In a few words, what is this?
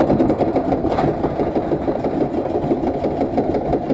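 amusement ride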